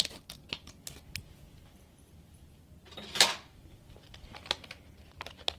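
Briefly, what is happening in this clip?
Small lash scissors snipping and packaging crinkling and tearing as a package is cut open: a run of faint clicks and snips.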